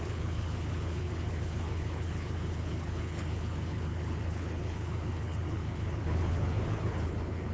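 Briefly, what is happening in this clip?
Narrowboat diesel engine running with a low, even beat.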